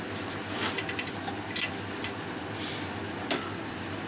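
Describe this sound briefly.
Scattered clicks and knocks of aluminium fence parts being handled and fitted: an Incra Wonder Fence unit being slid onto T-slot nuts in a router table fence.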